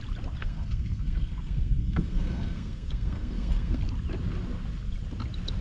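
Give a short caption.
Wind rumbling on the microphone and water lapping at a kayak's side, with small splashes and knocks from a hand holding a striped bass in the water to revive it.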